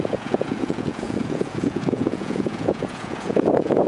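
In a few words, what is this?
wind noise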